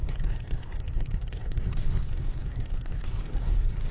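Boat's outboard motor running steadily at trolling speed, an even low hum.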